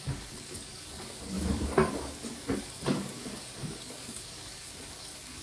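A few light knocks and clatters as a wooden cutting board and kitchen things are handled, bunched between about one and a half and four seconds in. Under them runs a faint steady frying sizzle from a pan of sausage and eggplant.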